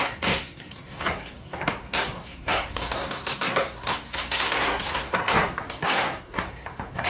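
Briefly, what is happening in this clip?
Thin white reflector sheet of a TV's LED backlight panel being peeled slowly up, the tape holding it down pulling loose with sharp crackling and the sheet crinkling, in runs with short pauses between.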